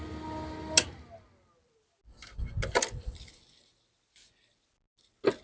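Small electric fan in a homemade styrofoam-box cooler running with a steady hum, switched off with a sharp click about half a second in; its whine falls in pitch as the fan spins down. A few clicks and knocks follow.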